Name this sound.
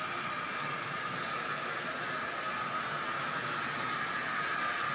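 model train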